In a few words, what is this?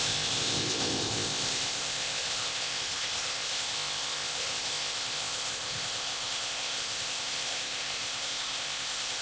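shower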